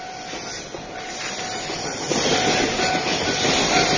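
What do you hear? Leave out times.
Level-crossing bell ringing in a steady pulsing pattern throughout.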